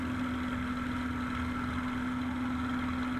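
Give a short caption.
Piston engine and propeller of a WWII fighter heard from inside the cockpit, running steadily in flight as a loud, even drone.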